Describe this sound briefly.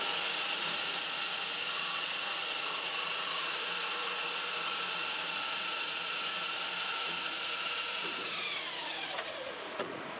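Horizontal four-axis milling, drilling and reaming machine running, its spindle drives whining steadily.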